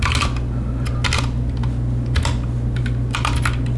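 Computer keyboard keys clicking in a few short, irregular bursts of typing as a line of code is entered, over a faint steady low hum.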